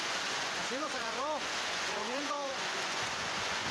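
Heavy rain falling steadily onto the shed roof and the waterlogged yard, a loud, even hiss.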